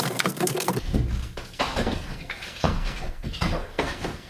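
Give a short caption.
Sledgehammer breaking up a brick wall.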